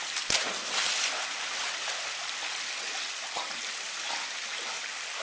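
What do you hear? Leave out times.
Steady splashing of water spilling over a spa's stone wall into a swimming pool.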